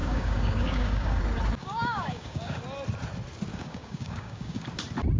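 A steady low rumbling noise, then a short call that rises and falls, and, in the last half second, a grey pony's hooves thudding in a quick rhythm as it trots on a dressage arena surface.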